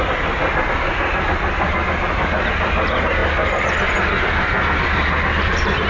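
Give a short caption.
Great Western 4-6-0 steam locomotive working a train of coaches as it approaches, its exhaust and rumble of wheels growing steadily louder.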